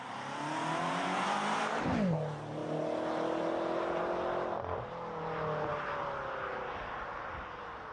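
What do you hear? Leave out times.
BMW M5 F10's twin-turbo V8 through an aftermarket KKS-Performance exhaust, accelerating with its pitch climbing and dropping at each gear change.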